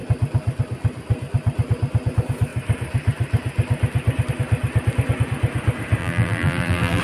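Old Yamaha Vega motorcycle's single-cylinder four-stroke engine idling in neutral, with an even pulsing beat of about nine pulses a second.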